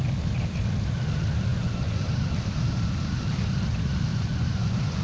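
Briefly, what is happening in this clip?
Steady drone of a GT450 flex-wing microlight trike's engine and pusher propeller in cruising flight, mixed with heavy wind rush over a wing-mounted camera.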